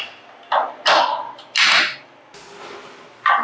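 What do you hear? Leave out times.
Vespa carburettor air filter and its cover being handled and fitted into place by gloved hands: a run of short scrapes and knocks of metal and plastic parts.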